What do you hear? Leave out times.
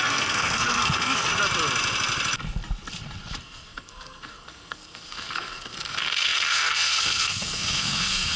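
Wakeboard skimming across river water.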